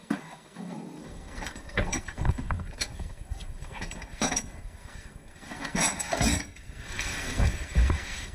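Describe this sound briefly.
Metal engine parts (pushrods and a rocker-arm assembly from a dismantled marine diesel) clinking and clattering as they are handled in a basin: a string of sharp knocks and ringing metal strikes.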